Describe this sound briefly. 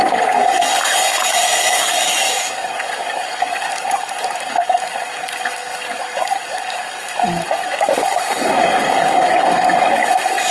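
Scuba diver breathing through a regulator underwater.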